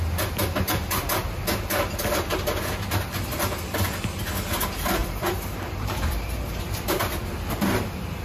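Irregular sharp clicks and taps over a low steady rumble, thickest about half a second in and thinning out, with one louder knock near the end; the sound cuts off abruptly just before the end.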